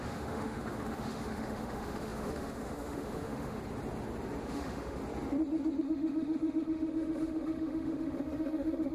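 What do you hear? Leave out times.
Train passing close by: a diesel locomotive running past hauling a crane and flat wagons.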